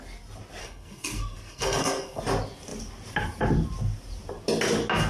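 Wooden rolling pin rolling a sheet of dough on a granite countertop: a run of uneven rolling strokes with light knocks of wood on stone, the loudest a little before the end.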